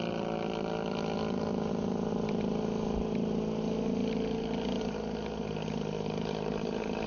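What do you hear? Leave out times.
Engine of a 33%-scale Aeroworks Extra 300 radio-control aerobatic plane in flight.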